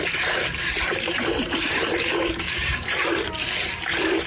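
Hand milking: streams of milk squirt into frothy milk in a metal bucket, in repeated surges about twice a second.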